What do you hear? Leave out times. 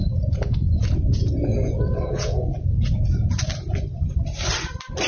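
Footsteps and the rustle of grass and leaves as someone walks along a field path and into undergrowth, with irregular small clicks over a low steady rumble.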